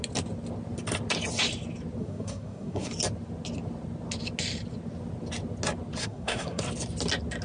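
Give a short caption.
Tiny windowed miniature-toy boxes being slid across and set down on a tabletop: scattered light taps, clicks and short scrapes, over a faint steady hum.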